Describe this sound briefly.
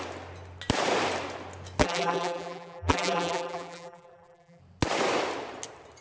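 Five shots from a Colt Single Action Army revolver in .45 Colt with a 4 3/4-inch barrel.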